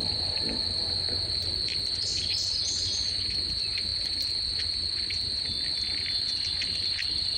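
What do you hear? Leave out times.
Steady, high-pitched insect trill, faint, with scattered small clicks as a chipmunk picks through and nibbles sunflower seeds in a hand.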